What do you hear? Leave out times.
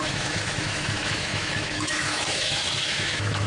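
A metal spoon stirring and scraping spiced meat in a metal wok-style pan over a steady frying sizzle, with irregular scrapes and sharp clinks of spoon against pan.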